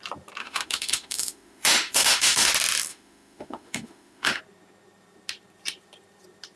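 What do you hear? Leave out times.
Small clicks from handling the plastic case of a Fluke 115 multimeter while its one battery-door screw is undone and the door is lifted off.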